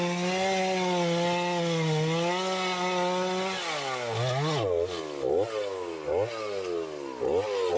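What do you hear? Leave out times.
Stihl two-stroke chainsaw cutting through a felled mahogany log, its engine held at a steady high pitch under load with brief dips.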